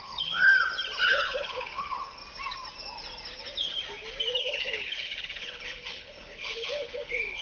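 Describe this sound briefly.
Several birds singing and calling at once, a mix of repeated whistled notes and fast high trills.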